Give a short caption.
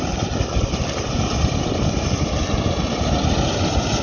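Malkit self-propelled combine harvester running while cutting soybeans.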